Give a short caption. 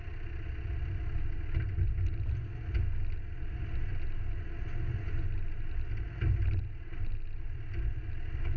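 Ford Ranger driving along a rough dirt forest track: a steady, loud low rumble of engine and tyres on the track, with occasional knocks and rattles from bumps.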